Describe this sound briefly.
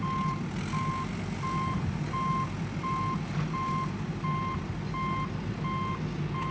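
Reversing beeper sounding a steady run of evenly spaced beeps over a steady heavy-vehicle engine rumble.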